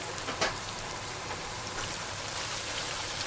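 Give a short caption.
Chicken pieces deep-frying in a pan of hot oil: a steady sizzle and crackle of bubbling oil, with scattered light clicks of chopsticks and a wire mesh strainer as the pieces are lifted out.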